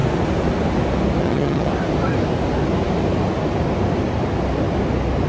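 Ocean surf breaking on a beach, heard as a steady wash of noise.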